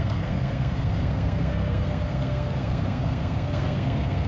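Antique farm tractor engines running steadily at low speed as the tractors drive slowly past close by, the nearest an orange Allis-Chalmers followed by a red Farmall, giving a continuous low rumble.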